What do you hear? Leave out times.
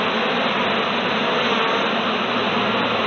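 A swarm of honey bees buzzing: a steady, continuous hum of many bees flying and clustering together.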